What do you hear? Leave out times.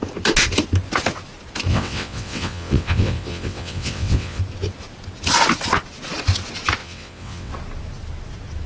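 Irregular knocks, clicks and short scrapes of small hard objects being handled.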